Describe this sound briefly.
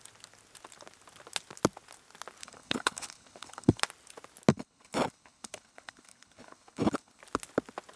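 Raindrops tapping irregularly on a tarp shelter, with a small campfire crackling.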